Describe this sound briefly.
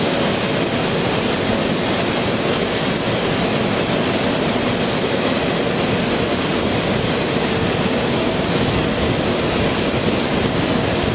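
A-10 Thunderbolt II's twin General Electric TF34 turbofan engines running steadily at taxi power: an even rush of jet noise with a thin, high, steady whine over it.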